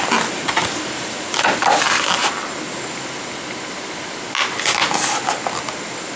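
Paper picture book being handled and held up: short rustles and taps of the pages, in two little clusters about one and a half seconds in and again around four and a half seconds in, over quiet room tone.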